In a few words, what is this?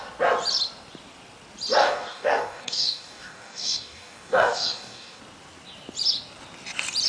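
animal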